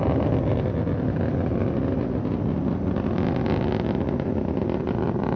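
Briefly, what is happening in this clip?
The Atlas IIAS rocket's liquid-fuelled engines and solid strap-on boosters are heard from afar as a steady low rumble.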